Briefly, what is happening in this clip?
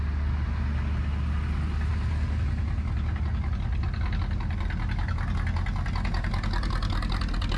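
Classic car engines running at low speed.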